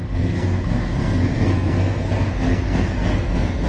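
A vehicle engine running steadily with a low rumble.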